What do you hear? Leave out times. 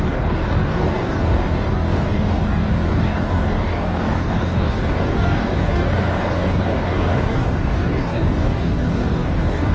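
Motorcycle engine running steadily while riding, its note drifting up and down a little, under a constant rush of wind and road noise.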